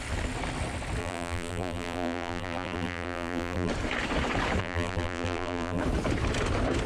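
Mountain bike riding fast down a dry, rocky dirt trail: tyres crunching over dirt and loose stones, with frequent knocks and rattles from the bike. A low wind rumble on the microphone runs under it.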